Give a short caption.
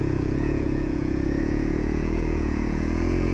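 Dual-sport motorcycle's single-cylinder engine running steadily at low revs on a rough dirt trail.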